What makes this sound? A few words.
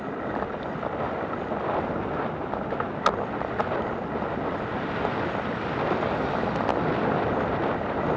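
wind noise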